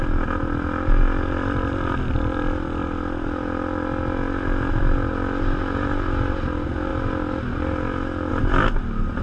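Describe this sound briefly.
Enduro motorcycle engine running while riding, its pitch rising and falling with the throttle.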